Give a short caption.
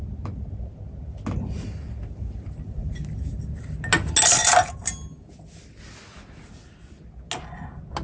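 Metal parts and tools handled on a steel milling machine table: scattered light clicks and taps.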